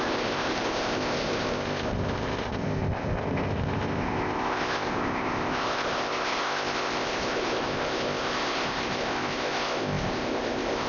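Loud, steady rush of wind buffeting the microphone over the running noise of a fast rigid inflatable boat driven by three Yamaha 350 hp outboard motors. The wind noise dips briefly about two and a half seconds in and again near the end.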